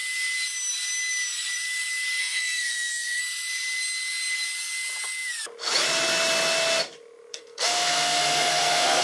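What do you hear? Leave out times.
Compact trim router routing the edges of a fir shelf, a steady high-pitched whine.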